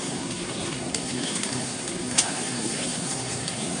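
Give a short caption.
Grated coconut frying in hot oil with a panch phoron tempering in an aluminium kadai, sizzling steadily as a metal spoon stirs it, with a few light clicks of the spoon against the pan.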